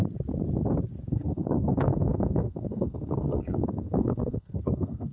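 Loud rumbling and crackling noise on the phone's microphone, dense and irregular throughout, easing a little near the end.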